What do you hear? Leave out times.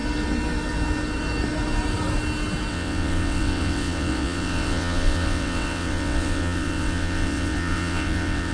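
A steady mechanical hum holding one pitch, over constant outdoor background noise.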